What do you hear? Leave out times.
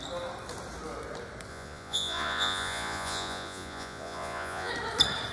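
A basketball bouncing on a hardwood gym floor as players dribble up the court. Voices of players and spectators call out over it, echoing in the gym.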